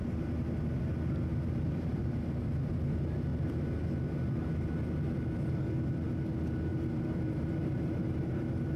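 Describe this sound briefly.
Cabin noise of a Southwest Airlines Boeing 737 climbing out at takeoff power: its CFM56 turbofan engines make a steady low roar, with a constant hum running through it, heard from inside the fuselage.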